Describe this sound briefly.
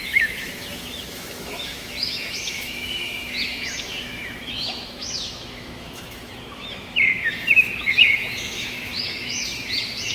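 Songbird singing.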